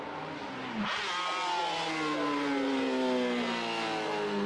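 Race car engine running hard, with a short break about half a second in, then its note falling steadily.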